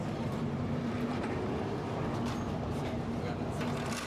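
Super late model race car V8 engines running loudly and steadily, with a constant droning note.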